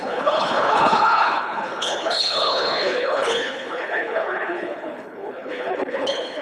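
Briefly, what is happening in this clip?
A basketball dribbling and bouncing on a gym's hardwood floor during play, among the shouts and chatter of players and spectators in a reverberant gym.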